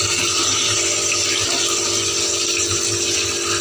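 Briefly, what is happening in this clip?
Chicken pieces frying in oil in an aluminium kadai: a faint, steady sizzle with a low steady hum beneath.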